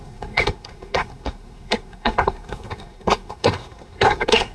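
Light, irregular clicks and taps of fingers handling the plastic housing of a Sentro 48-type knitting machine, working at the screws still left in its base.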